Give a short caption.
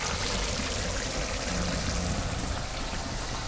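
Mutton keema bubbling and sizzling in oil in a steel pan, a fine crackle that eases off a little over time. The masala is reducing and the oil has separated out.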